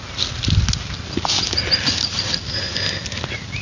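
Grass and weeds rustling and crackling as a hand pushes through them, with a low thump just under a second in. Faint bird chirps sound in the background: a quick run of short high notes midway and a few sliding calls near the end.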